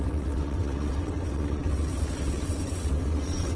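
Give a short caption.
Close-up mukbang eating sounds: wet chewing and slurping of stir-fried beef, octopus and noodles, with a few light chopstick clicks. A steady low hum runs underneath.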